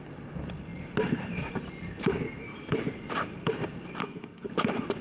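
Basketball dribbled on an asphalt court: about seven sharp bounces at an uneven pace, roughly one every second or a little faster, starting about half a second in.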